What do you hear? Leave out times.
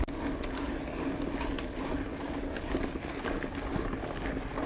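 Mountain bike being ridden on a trail: tyres rolling over the ground, with rattling and small clicks from the bike.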